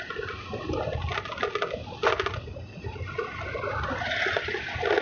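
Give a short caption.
Wind buffeting the microphone of a phone held on a moving scooter: an uneven rumbling rush that swells and falls.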